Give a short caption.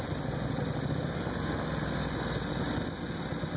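Sport motorcycle engines, a Buell 1125R V-twin and a Yamaha R6 inline-four, heard from on board a moving bike.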